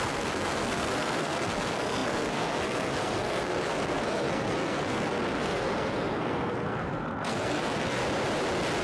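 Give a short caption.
Heavy steel anchor chain of a Gerald R. Ford-class aircraft carrier running out at high speed as the anchor is dropped: a loud, continuous clattering roar of links running out.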